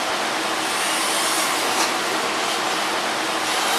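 Steady, even background hiss of room tone, with one faint click about halfway through.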